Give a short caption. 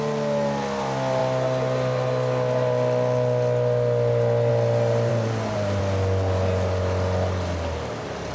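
Boat outboard motor running.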